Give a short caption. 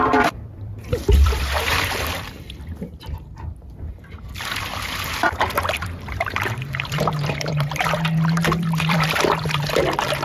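Water sloshing and splashing in a steel basin as raw liver is washed by hand, after water is poured in from a plastic basin through a metal colander.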